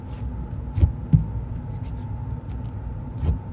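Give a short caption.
Hands stretching and squishing a thick, clay-based avalanche slime, giving scattered small clicks and pops.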